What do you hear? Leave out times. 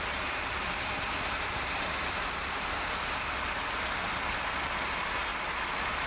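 Heavy diesel engines of a semi truck and farm tractors running together as a steady mechanical drone, with two brief dips in level.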